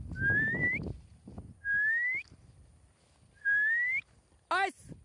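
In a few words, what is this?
whistle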